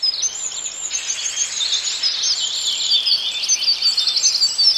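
Several small birds chirping and singing at once, with overlapping quick, sweeping calls and a fast trill about four seconds in.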